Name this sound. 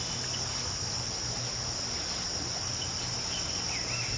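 circular saw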